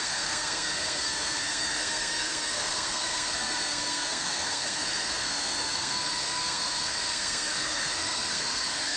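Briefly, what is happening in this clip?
FPV quadcopter's motors and propellers whining steadily at a high pitch that rises and falls slightly with the throttle.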